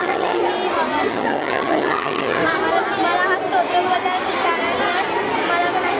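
Several children's voices chattering over one another close to the microphone, a group of schoolgirls talking at once.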